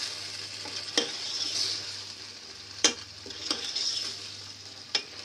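Cauliflower Manchurian gravy sizzling in a steel pot while a metal spoon stirs it. The spoon knocks sharply against the pot four times.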